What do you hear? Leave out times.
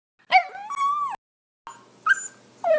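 A dog whimpering and yelping in four short bouts, each a high call that rises and falls in pitch.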